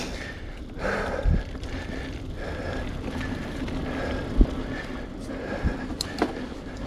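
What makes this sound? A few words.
breathing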